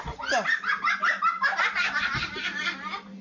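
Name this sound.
laughter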